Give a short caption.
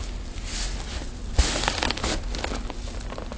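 Hands massaging a neck: fingers rubbing and rustling through hair and over skin.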